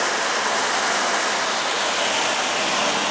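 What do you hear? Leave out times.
Marx 1666 toy steam locomotive running on FasTrack: a steady mechanical rushing of its motor, gears and wheels on the track, dipping briefly a few times.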